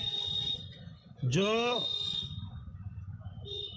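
A man's voice through a public-address loudspeaker, saying one word in Urdu about one and a half seconds in. A thin, steady high-pitched whine hangs in the pauses on either side of the word.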